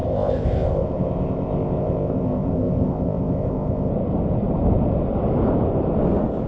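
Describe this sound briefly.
Ocean surf washing around the camera at water level in the shallows.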